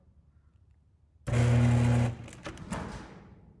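Genie chain-drive garage door opener motor starting with a sudden loud hum about one and a half seconds in, running for under a second, then fading away over the next second and a half.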